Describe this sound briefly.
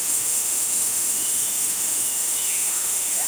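Tropical forest ambience: a steady, high-pitched insect drone under many short, downward-sweeping bird chirps.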